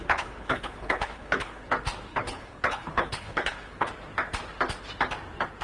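Celluloid table tennis ball clicking back and forth off rackets and table in a long, fast rally, about four sharp clicks a second, with the rally ending about five and a half seconds in.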